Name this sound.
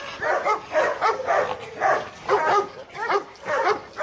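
dog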